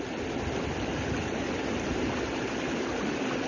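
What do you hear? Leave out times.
Mountain stream running over rocks.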